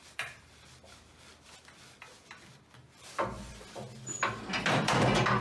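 Small clicks from the cylinder's hose fitting, then the metal door of an SCBA air-bottle fill station's chamber being pulled shut, with scraping and knocking in the last second and a half, the loudest part. A low hum comes in about three seconds in.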